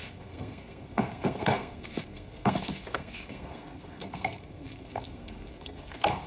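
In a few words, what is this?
plastic wrap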